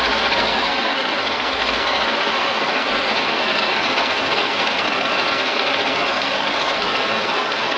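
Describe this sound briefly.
Universal milling machine running with an end mill cutting a step into a metal workpiece: a steady, dense machining noise.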